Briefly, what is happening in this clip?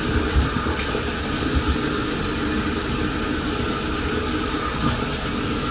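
Bathroom sink tap running steadily, warm water splashing as a beard is wetted under it.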